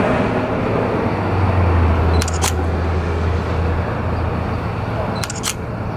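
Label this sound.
camera shutter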